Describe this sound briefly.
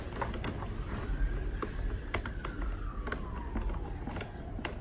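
Hand screwdriver turning a screw into a plastic rocker frame's hinge bracket: a scatter of small, irregular clicks and ticks as the screw is driven and tightened.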